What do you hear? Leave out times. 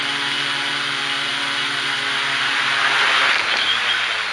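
Hexacopter's electric motors and propellers whirring steadily as it descends on an autonomous landing.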